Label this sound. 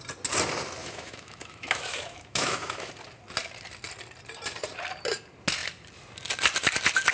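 cocktail shaker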